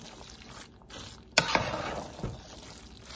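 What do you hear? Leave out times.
A spoon stirring a moist rice-and-ground-meat dressing in a pot.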